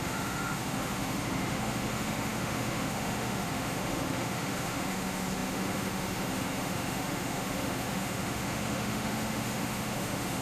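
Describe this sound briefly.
Large band sawmill running steadily as its blade rips lengthwise through a knotty, burl-covered log: a continuous machine hum with sawing noise, unchanging throughout.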